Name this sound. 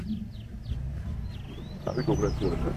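car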